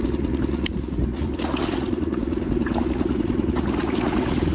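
Small four-stroke gas outboard motor running steadily at low trolling speed, a fast even pulsing.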